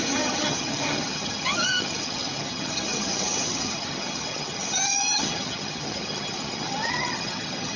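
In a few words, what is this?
monkey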